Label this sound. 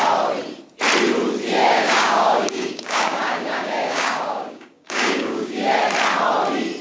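crowd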